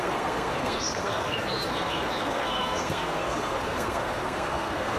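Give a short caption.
A river's water rushing steadily.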